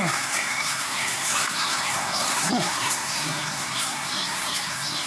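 Vizsla puppy whining: a long call dies away with a falling pitch just after the start. About three seconds in comes a short yelp that drops in pitch.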